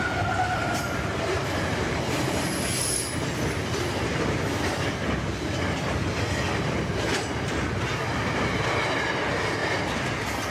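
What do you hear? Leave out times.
SCT freight train of louvred vans rolling past.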